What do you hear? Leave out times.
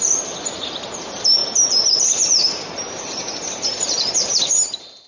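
Small birds chirping.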